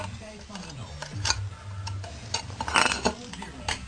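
Metal parts clinking and scraping as a spring is twisted into a Puch Maxi moped's front fork tube. There are a few sharp clicks, the loudest about three seconds in.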